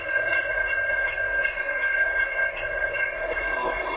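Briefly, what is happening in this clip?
A grade-crossing bell rings steadily while the approaching lead locomotive, CN 2133, sounds its air horn in three long blasts.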